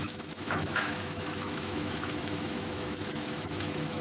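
Chopped onions sizzling steadily in hot refined oil in an aluminium kadhai.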